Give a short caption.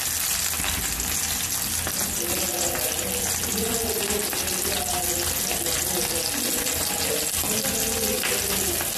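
Dried salted fish (tuyo) frying in a shallow layer of hot oil in a pan: a steady sizzle with scattered pops and crackles.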